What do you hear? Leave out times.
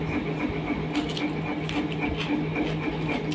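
Fingers mixing rice and curry on a steel plate, making scattered small clicks and squishes over a steady mechanical drone.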